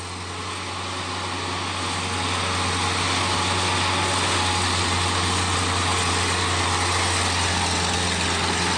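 Bobcat S185 skid-steer loader's diesel engine running as the machine pushes a telephone pole toward its hole, getting louder over the first few seconds and then holding steady.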